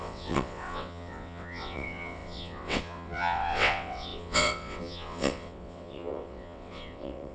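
Scattered clicks and knocks of a metal spoon and a wooden rolling pin against wooden boards, the sharpest a clink about four and a half seconds in, with birds chirping in the background.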